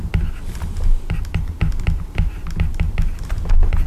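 Stylus tip tapping and sliding on a tablet's glass screen during handwriting: a run of irregular light clicks over a low rumble, with a low thump near the end.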